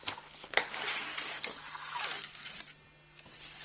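Things being handled and shifted about on a table: a few sharp knocks in the first two seconds and a rustling, sliding noise of paper and cardboard, over a low steady hum.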